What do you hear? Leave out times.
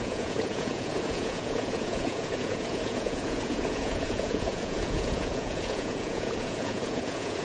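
Small rocky stream splashing and cascading over boulders: a steady, even rush of water.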